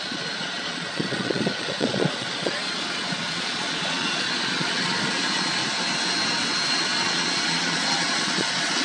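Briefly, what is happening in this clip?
Union Pacific 844, a FEF-3 4-8-4 steam locomotive, standing with steam hissing steadily.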